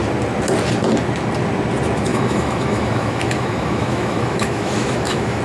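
Scissors snipping paper: a few sharp cuts in the first second or so, the loudest about a second in. A few faint ticks follow.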